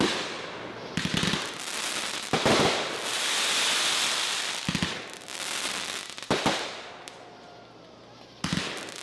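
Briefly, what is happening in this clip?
Aerial fireworks bursting overhead.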